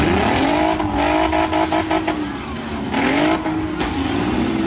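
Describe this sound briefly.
Several minivan engines in a demolition derby revving hard up and down over one another.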